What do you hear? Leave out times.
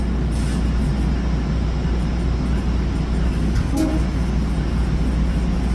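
Inside a Sounder commuter rail bilevel coach running at speed: a steady low rumble of wheels on rail and running gear.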